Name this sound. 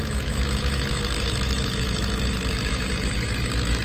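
bulldozer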